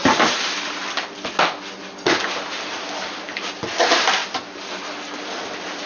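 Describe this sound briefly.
Cardboard rubbing and scraping as a boxed battery backup is worked out of its cardboard shipping carton.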